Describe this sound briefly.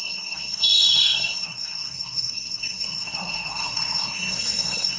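Steady chorus of insects calling at several high pitches.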